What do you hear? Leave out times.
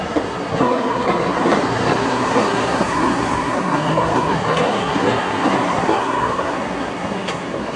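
West Midlands Railway Class 170 Turbostar diesel multiple unit, several units coupled, pulling out past the platform under power.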